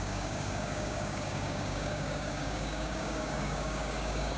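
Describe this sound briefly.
Engine of a 4.5-ton four-wheel-drive all-terrain forklift running under load as it works over rough, dug-up dirt ground. Its pitch rises and falls with the throttle.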